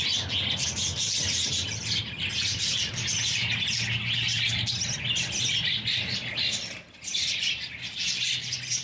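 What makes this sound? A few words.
birds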